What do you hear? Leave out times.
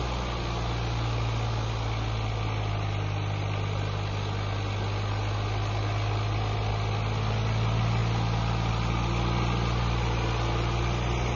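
Diesel tractor engine pulling hard under the heavy load of a full sand trolley, enough to lift its front wheels.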